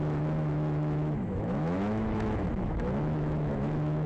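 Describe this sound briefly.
1994 Sea-Doo personal watercraft's two-stroke engine, running on bare carburettors with no flame arrestor or air box, loud and close. The revs rise and fall repeatedly with the throttle.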